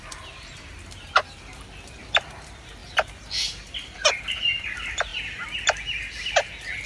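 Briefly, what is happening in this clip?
Common blackbirds at the nest, with short chirping calls and many sharp clicks scattered throughout as the adults feed the nestlings.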